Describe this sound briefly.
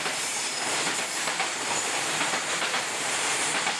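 Freight train's container flatcars rolling past: a steady clatter of wheels over rail joints, with faint high wheel squeals at times.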